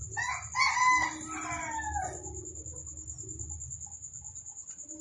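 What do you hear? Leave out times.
A rooster crowing.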